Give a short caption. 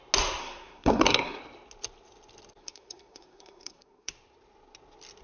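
Sharp metal knocks, clicks and clinks as a car alternator is taken apart by hand, its housing screws worked loose and its metal parts handled.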